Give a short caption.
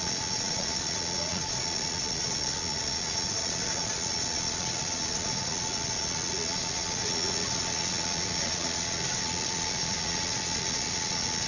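Steady roar of a C-17 Globemaster III's four turbofan engines heard inside the cargo hold, with a constant high whine over it.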